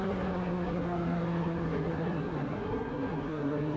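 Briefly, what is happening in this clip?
Vehicle engine pulling through the gears.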